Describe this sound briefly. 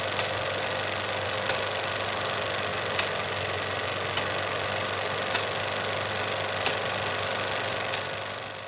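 Vintage film-reel crackle effect.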